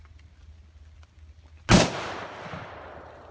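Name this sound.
rifle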